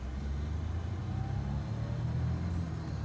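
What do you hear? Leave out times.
Car engine accelerating hard as the car is driven off at speed.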